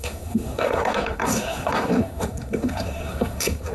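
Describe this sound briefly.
Scattered light clicks and taps of a Honda EU2000i carburetor and its plastic parts being handled and fitted by hand.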